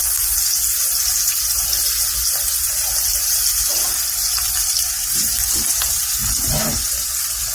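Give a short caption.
Swai fillets frying in olive oil and butter in a skillet.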